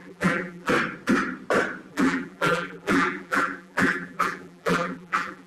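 A person breathing out in short, sharp, forceful puffs of air in a steady rhythm, about two a second, keeping time with a twisting yoga movement.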